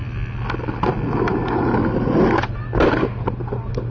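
Skateboard wheels rolling over pavement, the rough rolling noise building over a couple of seconds, then a loud clatter about three seconds in as the rider trips and the board hits the ground, with a few scattered clicks after.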